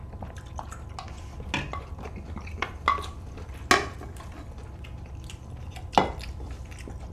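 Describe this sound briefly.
Eating at the table: chopsticks and spoons clicking and scraping against bowls in scattered sharp clicks, with soup being slurped from a bowl. A steady low hum runs underneath.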